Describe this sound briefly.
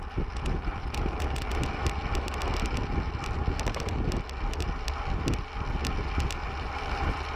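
Wind rushing over the microphone of a camera riding on a fixed-gear racing bike at race speed, a steady heavy buffeting. Road noise and frequent small clicks and knocks run through it.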